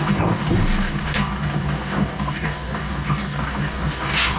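Stew with tomatoes cooking in a pot on the stove: soft bubbling and small scattered pops over a steady low hum, with a brief brighter hiss near the end.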